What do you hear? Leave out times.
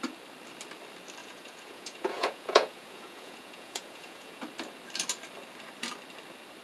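Irregular small clicks and scrapes of hand tools and copper wire on a single-pole light switch as the wires are looped and tightened under its terminal screws with a screwdriver and pliers.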